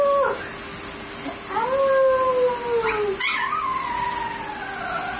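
Puppy howling: a short howl, then a longer one that sags slowly in pitch, then a quieter wavering howl that dips and rises again near the end.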